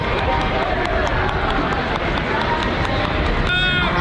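Open-air football-ground ambience: indistinct voices with wind rumbling on the microphone, and a few hand claps in the first couple of seconds. The sound changes abruptly near the end.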